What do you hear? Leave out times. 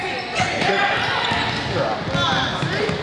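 Youth basketball game sounds: a ball bouncing on a gym floor among many voices of players and spectators.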